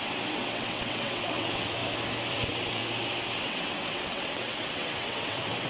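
Steady hiss of a train-wash installation's water spray, with a low hum underneath that fades about three and a half seconds in, as a Lastochka (Siemens Desiro RUS) electric train rolls slowly into the wash.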